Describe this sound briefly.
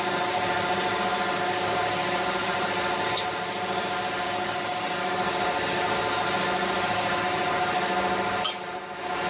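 CNC lathe spindle and cutting tool turning a white plastic workpiece.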